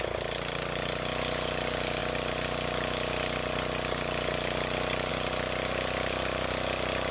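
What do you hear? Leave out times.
Snapper riding mower's 11 hp Briggs & Stratton engine running steadily and loud just after being pull-started, sounding healthy.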